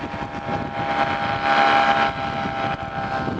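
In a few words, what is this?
paramotor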